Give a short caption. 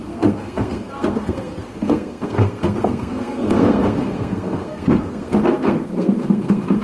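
People talking indistinctly, with scattered light taps and knocks.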